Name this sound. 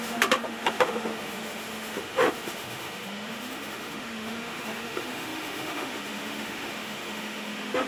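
metal can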